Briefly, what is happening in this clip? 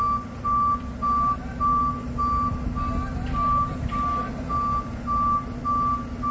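A heavy diesel truck engine running steadily.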